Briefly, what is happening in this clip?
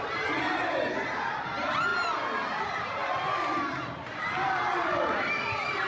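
A gym crowd, many of them children, shouting and cheering over one another at a youth basketball game.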